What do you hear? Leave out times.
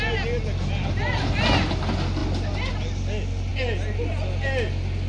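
Wheel loader's diesel engine running steadily as its bucket knocks down a makeshift shed.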